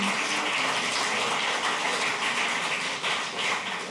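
Audience applauding, gradually dying down.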